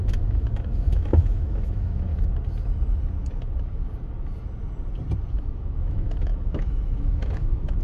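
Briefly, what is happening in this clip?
A car driving, heard from inside.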